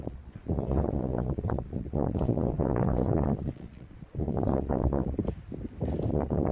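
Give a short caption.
Wind buffeting the phone's microphone in gusts.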